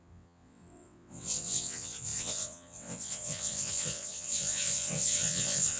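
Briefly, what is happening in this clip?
Spent copper sulfate electrolyte, carrying anode slimes, poured slowly from a plastic tub onto a shop-rag filter over a bucket, splashing and trickling.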